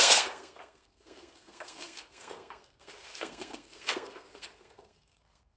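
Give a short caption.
Thin titanium stovepipe sheet being handled.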